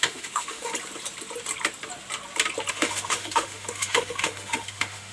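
Diluted liquid fertiliser being stirred inside a plastic watering can: irregular sloshing and splashing.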